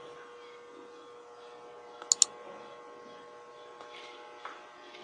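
Steady machine hum made of several even tones. Two sharp clicks come in quick succession about two seconds in, and a short low rumble comes near the end.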